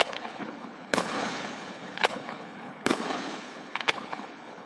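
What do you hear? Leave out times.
Fireworks display: aerial shells bursting with sharp bangs one after another.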